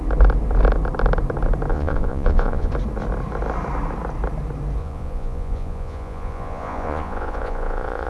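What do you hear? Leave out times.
Road and engine rumble inside a moving car, with many small knocks and rattles from the cabin over the road surface.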